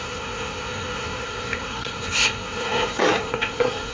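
A short scrape, then a sharp clack and two or three lighter knocks as a cast-metal brake master cylinder is handled and set against the car's firewall mounting.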